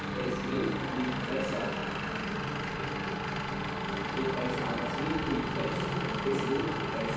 Altstadt-Nord, Köln, Deutschland - Cologne, Museum Ludwig, machines by Andreas Fischer
Inside the museum in the basement area - during an exhibition of sound machines by artist Andreas Fischer. Here a machine that starts to move as tehe visitor pulls a string. In the backgound of the dark room the word "Demut"
soundmap nrw - social ambiences, topographic field recordings and art places